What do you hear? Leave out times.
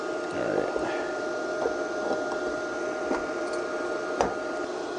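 Bestarc multiprocess welder switched on, its wire-feed motor turning with a steady whirring hum and a couple of steady whine tones.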